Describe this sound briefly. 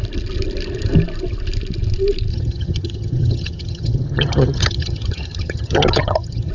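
Muffled underwater water noise picked up through a GoPro's waterproof housing while snorkeling: a steady low rumble of moving water with scattered small clicks and pops.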